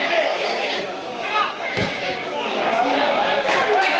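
Many voices talking and calling out at once, the chatter of spectators and players at a small football ground. A single sharp knock sounds near the end.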